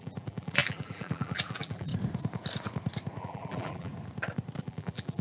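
Plastic shrink wrap crinkling and crackling as it is slit and pulled off a cardboard trading-card box, with small scrapes and taps of the cardboard being handled.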